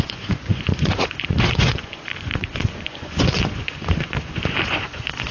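Towel rubbed briskly over a man's head and ears, a rough scrubbing rustle in irregular strokes with sharp slaps and snaps, the loudest about a second in.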